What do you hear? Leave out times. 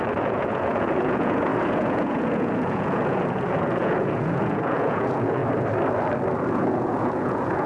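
Nike Zeus anti-missile missile launching.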